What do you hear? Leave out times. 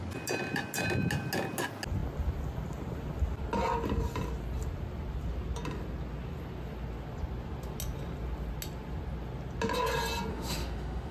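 Cashew nuts frying in hot oil in a pot, sizzling steadily, with several sharp metallic clinks of a wire strainer against the pan and plate.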